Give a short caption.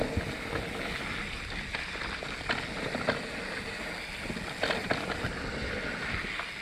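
Mountain bike rolling fast down a dirt forest singletrack: wind buffeting the microphone over the rumble of the tyres on dirt, with frequent knocks and rattles as the bike goes over bumps.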